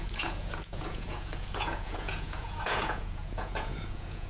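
Metal spatula scraping and sliding under a handvo on a nonstick kadai, with oil sizzling under the cake as it is lifted, with one louder scrape about three seconds in.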